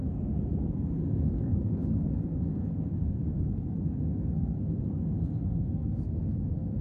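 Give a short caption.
Cabin noise of an Airbus A320 on its takeoff roll and lift-off: the jet engines at takeoff thrust, heard inside the cabin as a loud, steady, deep rumble.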